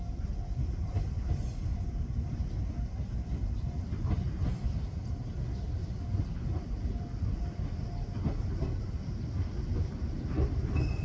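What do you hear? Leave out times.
Meitetsu 3700/3100 series electric train rolling into a station, a steady low rumble with a faint whine in the first part.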